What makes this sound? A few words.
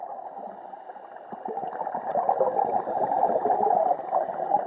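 scuba bubbles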